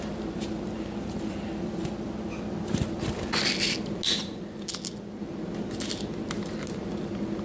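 Handling noise from a zip-top plastic bag of bird seed: light rustles and small clicks over a faint steady hum, with a brief scraping rustle and then one sharp click a little past the middle.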